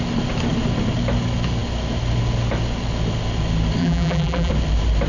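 Scattered faint clicks and taps of fingers handling the small plastic body of an SJ4000 action camera while tucking its internal wires, over a low steady hum.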